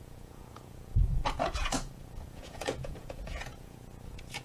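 Hands handling a trading card and a hard plastic card holder: a dull thump about a second in, then a few light clicks and scrapes of card and plastic.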